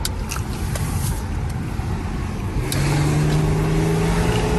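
Infiniti G37 sedan's VQ-series V6 engine and road rumble while driving, heard from inside the cabin. About three seconds in, the engine note comes up and holds steady. A few light clicks fall in the first second and a half.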